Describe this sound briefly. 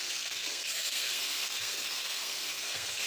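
Rohu fish steaks frying in hot oil in a pan, a steady sizzling hiss.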